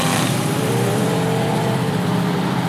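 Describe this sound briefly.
Mud-bogging truck engines revving hard through a mud pit, the pitch rising and falling again and again.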